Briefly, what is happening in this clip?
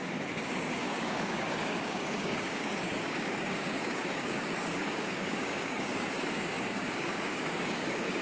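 A waterfall rushing steadily: an even, unbroken noise of falling water.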